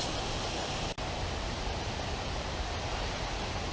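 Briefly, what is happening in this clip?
Steady rushing noise of the Bica do Ipu waterfall, a tall cascade of falling water.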